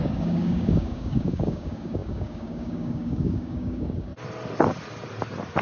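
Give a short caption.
Mercedes-AMG G63 6x6's twin-turbo V8 revving in uneven bursts as its wheels spin in loose sand.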